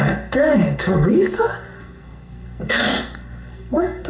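A person's wordless vocal sounds: two pitched, gliding hums or exclamations in the first second and a half, then a short throat-clearing sound about three seconds in.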